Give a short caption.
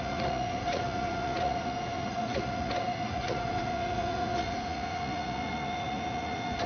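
A 25-ton hydraulic forging press running with a steady whine, with frequent short clicks and knocks as its ram presses a red-hot steel canister billet.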